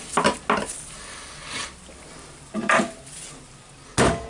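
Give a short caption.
Metal hand tools clinking and knocking against the metal housing of a Hilti TE1000-AVR demolition hammer as a stuck socket is worked loose with a screwdriver. Irregular sharp clinks.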